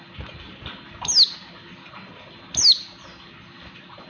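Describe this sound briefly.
Caged female white-eye (pleci) calling.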